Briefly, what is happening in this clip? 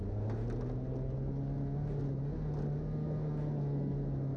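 Off-road race truck's engine running hard under throttle, heard from on board over the rough rumble of the truck on dirt.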